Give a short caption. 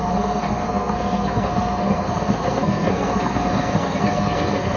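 Electrolux Turbo 15.2 kg top-loading washing machine (LTC15) running through its wash cycle, the motor and drum going steadily.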